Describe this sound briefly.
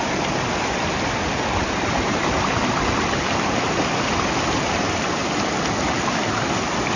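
Fast, silty mountain river rushing over stones.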